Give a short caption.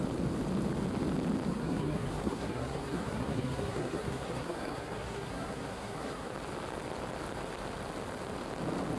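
Heavy rain falling, with wind gusting on the microphone as a low, steady rushing.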